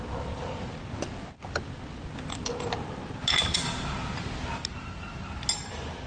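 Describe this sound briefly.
Sharp metal clinks of hand tools on machine workholding as a steel shaft is clamped into a dividing-head chuck and the tailstock nut is tightened with a wrench.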